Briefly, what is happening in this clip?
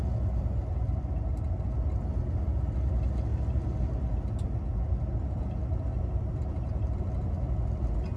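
Semi truck's diesel engine and tyre noise heard from inside the cab, a steady low drone while cruising on a snow-covered highway.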